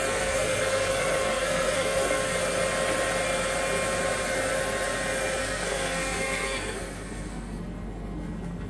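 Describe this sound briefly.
Countertop blender motor running steadily as it blends fruit into a smoothie.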